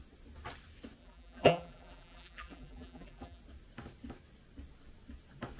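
Metal fork tapping and scraping on a china plate while eating, with small clicks throughout and one sharp, loud clink a little over a second in.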